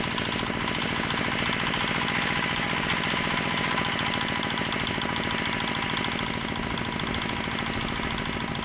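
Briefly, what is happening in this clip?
Homemade motoblock-based mini tractor's engine running steadily while it drags hay, growing slowly fainter as the tractor moves away.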